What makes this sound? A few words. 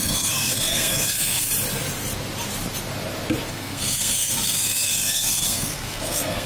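knife sharpening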